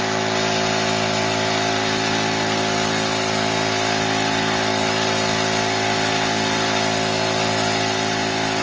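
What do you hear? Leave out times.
The small engine of a floating suction dredge running at a steady, unchanging speed, driving the dredge's water pump.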